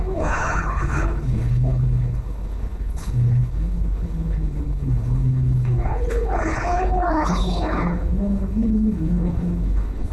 sounds of intimacy
in my home with my son...
Ascoli Piceno Province of Ascoli Piceno, Italy, 18 July, ~11:00